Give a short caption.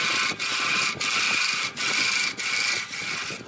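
A turning tool scraping and cutting wood spinning on a wood lathe, with a steady whine running underneath.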